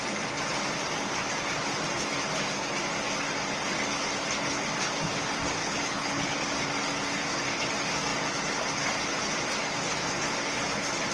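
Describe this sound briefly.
Liquid pouring steadily in many thin streams from the outlet taps of a plate-and-frame filter press into a collecting trough, with a steady low hum from the pump running underneath.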